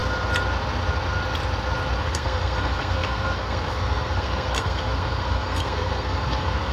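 Steady low rumble of an idling semi-truck's diesel engine, heard inside the cab, with a faint steady hum above it and a few faint clicks.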